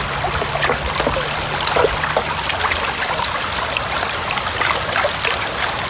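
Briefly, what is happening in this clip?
Shallow creek water running steadily, with light splashes and sloshing from a plastic gold pan being shaken and dipped at the surface to settle the heavy black-sand concentrate to the bottom.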